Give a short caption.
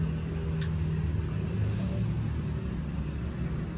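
Cat purring steadily close to the microphone while being stroked.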